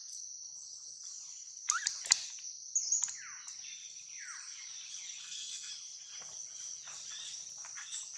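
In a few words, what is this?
insects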